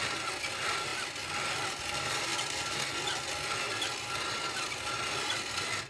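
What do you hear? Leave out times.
Hand-cranked grain mill grinding dried corn kernels into cornmeal, a steady gritty rasp of the burrs.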